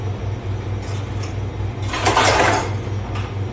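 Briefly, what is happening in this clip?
Dishes and stainless steel pans clattering in irregular bursts as they are handled and stacked into dish racks, over a steady low machine hum.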